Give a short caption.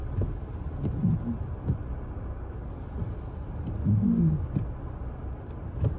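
Low road and engine rumble heard inside a car driving on a snow-covered road, easing off as the car slows in traffic.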